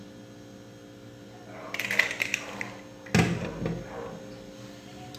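Hands working with eggs: a faint crack as an eggshell is pulled apart over a glass bowl, then a light rattling clatter about two seconds in, and a dull knock near three and a half seconds in.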